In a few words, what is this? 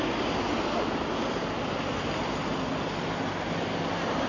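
traffic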